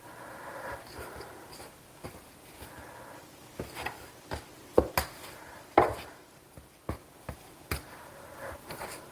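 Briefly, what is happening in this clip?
A bench scraper cutting pretzel dough into pieces.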